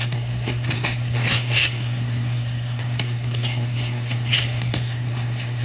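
A compact disc being slid out of its printed card sleeve by hand: a few short, light rustles and scrapes of card and disc, over a steady low hum.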